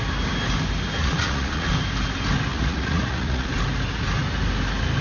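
Crawler-mounted pile driver's engine running steadily, with a few faint clicks.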